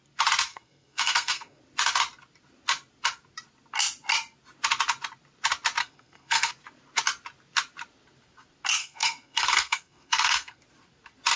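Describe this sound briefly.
Hand-held Dymo Organizer Xpress embossing label maker clicking as its letter wheel is turned and its handle squeezed to stamp each letter into plastic tape. Sharp clicks come in irregular clusters, often in quick pairs, with short pauses between letters.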